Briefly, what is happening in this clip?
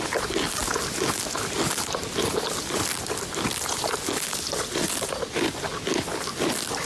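A pony tearing grass and chewing it close up.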